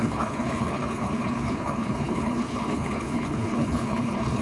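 A steady low mechanical hum that holds even throughout.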